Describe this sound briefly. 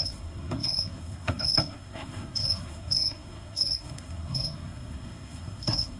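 A cricket chirping.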